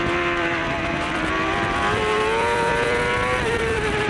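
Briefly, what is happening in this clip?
Kawasaki ZXR400 race bike's 400 cc inline-four engine at racing speed, heard onboard, its pitch climbing under acceleration and dropping back again and again as the rider speeds up and slows for the corners.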